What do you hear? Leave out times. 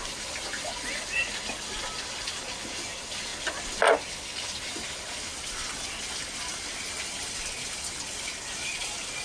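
A man eating a piece of roast chicken.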